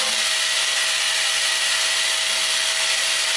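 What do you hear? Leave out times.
Angle grinder running at a steady speed with a constant whine, its flap disc grinding the rough, flaky outer layer off a cattle horn with a continuous rasping hiss.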